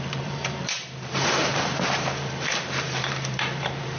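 Wrench working the chain-adjuster bolts on a Yamaha Raptor 660R's swingarm: a few scattered sharp metal clicks, the loudest about a second in, with a short rustle of handling in between, over a steady low hum.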